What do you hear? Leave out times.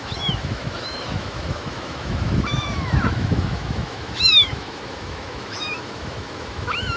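Kittens mewing over and over in short, high-pitched mews that drop in pitch. Soft low thumps and scuffs run underneath as they bat a pencil around on a concrete floor.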